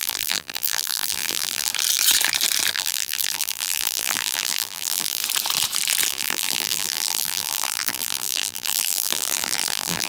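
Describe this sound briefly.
Foil wrapper of a Panini Prizm football card pack being torn open and crumpled.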